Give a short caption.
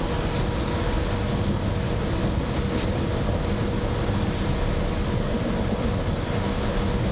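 Passenger train running at speed, heard from inside the car.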